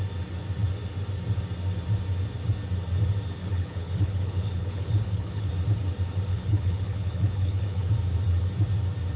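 Airbus A320 full flight simulator's cockpit sound, a loud, steady low rumble of airliner engines and runway roll with a faint steady whine above it, starting suddenly.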